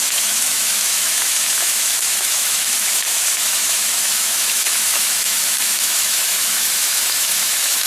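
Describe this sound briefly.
Garlic pork cubes frying in their own rendered fat in a frying pan, with the vinegar cooked off: a steady sizzle with scattered small pops and crackles.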